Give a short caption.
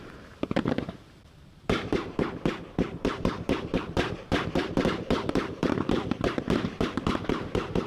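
Wolff 'Something Different' 200-shot fan-shaped compound firework cake firing.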